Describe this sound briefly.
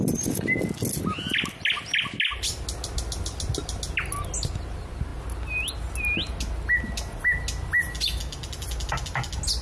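Small birds chirping again and again with short gliding chirps. Over them comes hand work at a stone grinder.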